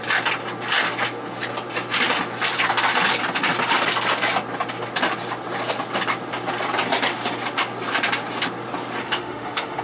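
Hands handling objects on a workbench: a quick, irregular run of rustles, clicks and light knocks, busiest in the first half, over a steady low hum.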